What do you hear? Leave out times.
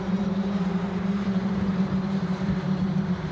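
Racing car engines running at high revs around the circuit at a distance, a steady drone that shifts slightly in pitch a few times.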